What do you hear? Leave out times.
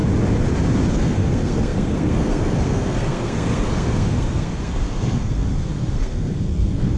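Surf breaking and foamy wash running up the sand, a steady rushing with wind buffeting the microphone.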